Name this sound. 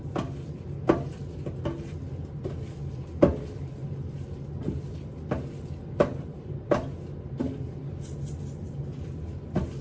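spice container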